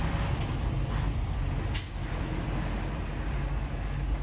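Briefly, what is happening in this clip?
Steady low rumble of a vehicle's engine and road noise while moving slowly in traffic.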